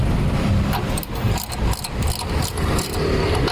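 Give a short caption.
Low, steady rumble of a motor-vehicle engine running nearby.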